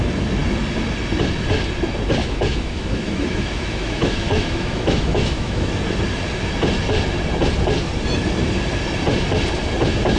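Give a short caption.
A train rolling past, its wheels clicking over rail joints in groups of two to four above a steady rumble.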